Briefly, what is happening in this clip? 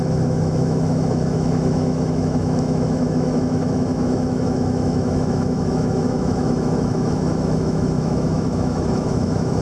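A small jet boat's engine running steadily under way, heard from inside its enclosed cabin: a constant drone that holds one pitch, over a rushing noise.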